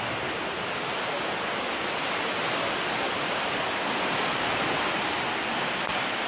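Steady wash of the sea surging in a rocky sea cave, heard as an even hiss. Near the end, a loud sharp click and a smaller one follow.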